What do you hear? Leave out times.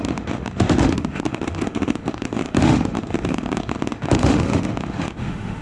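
Fireworks display going off: a dense, continuous run of bangs and crackling, with a handful of louder booms standing out at irregular intervals.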